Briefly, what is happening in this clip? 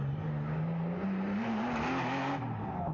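Rally car engine, a classic Porsche 911, accelerating hard out of a hairpin.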